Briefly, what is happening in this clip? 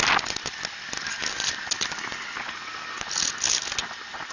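Plastic cable trunking and red-and-black twin-core cable being handled.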